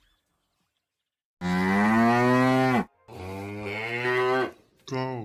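Cow mooing three times after a second and a half of silence: two long moos, then a short one near the end.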